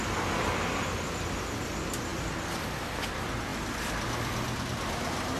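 Steady motor-vehicle noise: a low engine hum under an even hiss, with two faint clicks in the middle.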